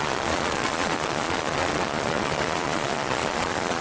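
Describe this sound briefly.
A small airplane's engine and propeller drone, heard from inside the cabin during a landing approach over snow.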